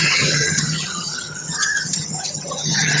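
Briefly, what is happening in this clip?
Large flock of rock pigeons feeding, with wings fluttering and flapping as birds take off and land.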